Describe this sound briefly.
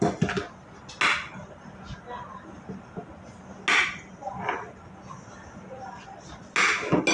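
Serving utensils clinking against ceramic plates and bowls as food is dished out.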